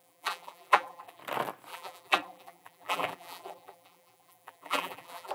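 Tarot cards being shuffled and drawn by hand: a handful of faint, brief card flicks and rustles at irregular moments.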